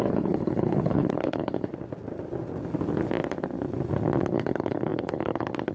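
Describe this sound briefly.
Atlas V 551 rocket, its five solid rocket motors burning, heard from miles away as a loud steady rumble full of rapid crackling.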